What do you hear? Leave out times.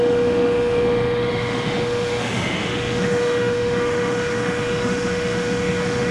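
Snap-on shop vac running as a blower: a steady motor whine over the rush of air from the hose as it blows dust, scurf and dander out of a horse's winter coat.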